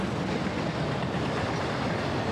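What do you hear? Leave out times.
BNSF freight train with GE C44-9W diesel locomotives approaching, the engines' rumble growing louder.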